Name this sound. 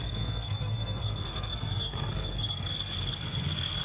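jet engine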